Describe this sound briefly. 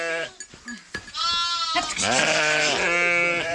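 A flock of sheep bleating, many quavering calls overlapping in several bouts with short lulls between them.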